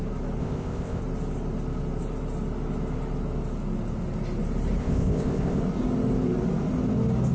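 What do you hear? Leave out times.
Cabin noise of a NefAZ 5299-40-52 electric bus. It holds a steady hum with a few fixed tones while standing.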